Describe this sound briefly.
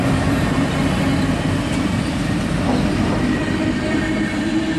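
Electric train in a station.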